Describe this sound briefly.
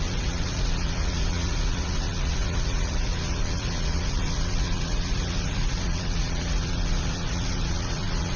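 Steady low hum and hiss from a blank soundtrack, with no recorded program sound; it runs loud and unchanged throughout.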